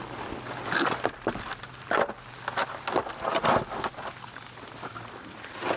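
Plastic MaxTrax recovery boards being set down and shifted on a muddy, stony trail: irregular knocks and scrapes of the boards against dirt and rock.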